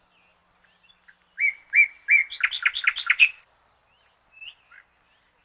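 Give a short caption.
A small bird singing.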